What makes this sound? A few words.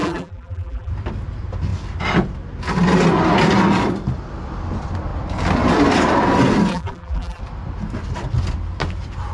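roof tiles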